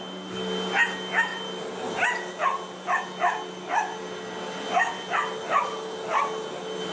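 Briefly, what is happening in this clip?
A dog barking over and over at a running Hoover upright vacuum cleaner, whose motor hums steadily underneath. The barks come in quick runs of several at a time, with short pauses between runs.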